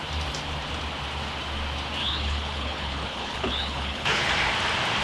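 Steady rain falling, with a few short, high bird chirps scattered through it and a low hum under the first part. About two-thirds of the way through, the rain hiss steps up louder.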